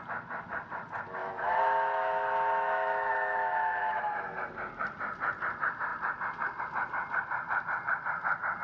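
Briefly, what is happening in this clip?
Sound-equipped Sn3 model steam locomotive blowing its chime whistle.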